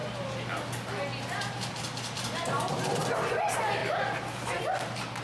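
A dog barking several times in quick succession about halfway through, mixed with a person's whoop and laughter, over a steady low hum.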